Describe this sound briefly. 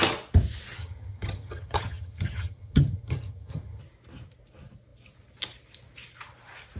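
Scissors snipping through cardstock in a string of short, irregular cuts, trimming overhanging die-cut pieces flush with the edge of a scrapbook page, with paper being handled between cuts.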